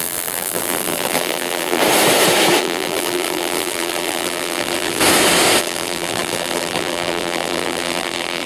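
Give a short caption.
LMS Princess Coronation Class Pacific steam locomotive 46233 Duchess of Sutherland passing with its train of coaches.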